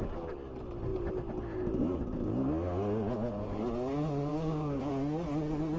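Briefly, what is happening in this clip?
2006 KTM 200 XC's single-cylinder two-stroke dirt bike engine revving up and down under load, its pitch rising and falling with the throttle.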